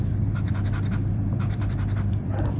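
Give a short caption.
Scratch-off lottery card being scraped with a hand-held scraper: quick, repeated short scraping strokes over the card's coating, with a steady low hum beneath.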